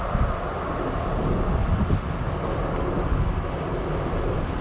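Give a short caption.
Wind buffeting a camera microphone held out the side window of a moving Jeep Rubicon, over the Jeep's steady road and engine noise.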